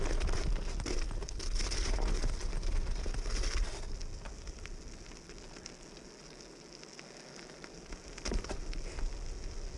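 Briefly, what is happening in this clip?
Bicycle tyres crunching and crackling over packed snow and slush, with a low rumble underneath.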